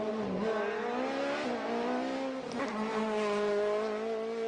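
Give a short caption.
Norma M20 F sports-prototype race car engine at high revs as it climbs through hairpins, its pitch falling and climbing again several times with sudden breaks.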